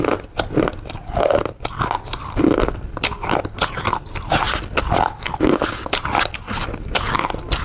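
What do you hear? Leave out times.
Close-up chewing and crunching of broken clay pieces in the mouth: a rapid, irregular string of crisp crunches with short pauses between bites.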